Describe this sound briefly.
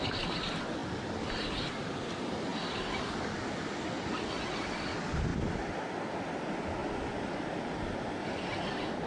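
Steady rush of a river running over rocky rapids.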